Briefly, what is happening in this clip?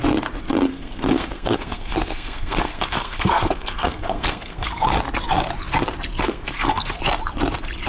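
Close-miked eating: a person biting and chewing a pineapple-shaped dessert, with dense wet mouth clicks and smacks throughout.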